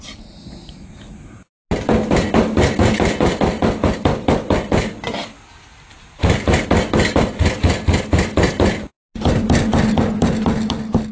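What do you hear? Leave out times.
Chinese cleaver mincing pork on a thick wooden chopping block.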